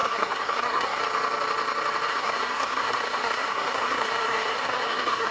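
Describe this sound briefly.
Drill press running steadily with its bit cutting through a 1095 and 15N20 steel knife tang. The hardened tang has been softened by spheroidizing with heat, so the bit cuts and throws chips instead of skating.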